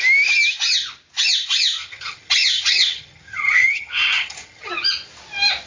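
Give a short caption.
Ring-necked parakeets calling: a loud string of harsh squawks, chirps and whistled rising and falling notes, with short pauses between bouts.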